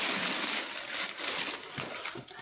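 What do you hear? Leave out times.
Irregular rustling and crinkling, as of material being handled, coming in a few separate spells with some small clicks in between.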